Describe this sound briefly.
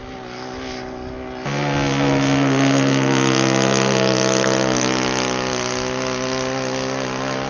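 Saito four-stroke glow engine of a radio-controlled Miles Magister model plane running in flight, with the propeller buzzing. The engine note rises and falls in pitch and loudness as the plane moves around the sky.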